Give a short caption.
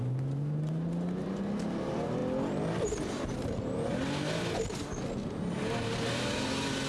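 Engine of a single-turbo Toyota Supra of about 700 wheel horsepower, heard from inside the cabin, its pitch rising again and again as the car accelerates through the gears. Short bursts of high hiss fall between the pulls.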